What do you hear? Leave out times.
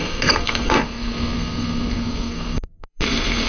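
Mutton pieces coated in masala paste sizzling as they fry down in oil in a metal pot over turned-up heat.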